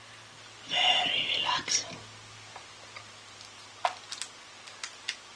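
Close-miked sounds of eating honeycomb from a plastic clamshell: a loud crackly burst lasting about a second starts about half a second in, followed by scattered sharp sticky clicks.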